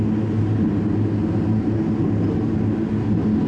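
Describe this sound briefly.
Sendai Subway Tozai Line 2000 series linear-motor train running at speed between stations: a steady running drone with a low hum.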